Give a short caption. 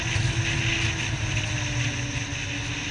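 Yamaha Viper XTX snowmobile engine running at trail speed under a strong rushing hiss.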